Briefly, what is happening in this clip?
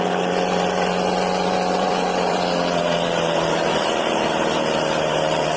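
Sonalika tractor's diesel engine running hard under heavy load while it drags a disc harrow through loose dirt.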